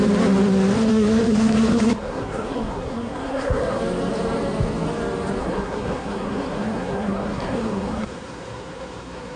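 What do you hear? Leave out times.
Honey bees buzzing.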